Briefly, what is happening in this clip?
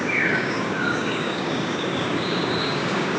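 Birds calling in forest.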